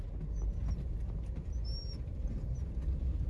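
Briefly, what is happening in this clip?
Car driving slowly over a rutted grass farm track, heard from inside the cabin: a steady low rumble of engine and tyres.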